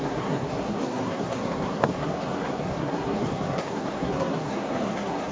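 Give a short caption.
Steady rain falling.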